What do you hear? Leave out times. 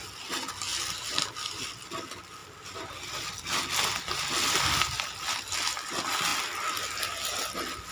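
Thick plastic bubble wrap crinkling and rustling as hands pull it open to unwrap a parcel, with scattered sharp crackles throughout.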